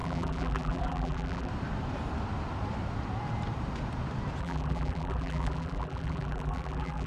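Steady city street noise at night: a low rumble of passing road traffic with indistinct voices of people nearby.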